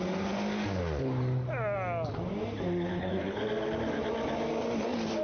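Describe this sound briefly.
Car engines revving over and over as cars drive slowly past.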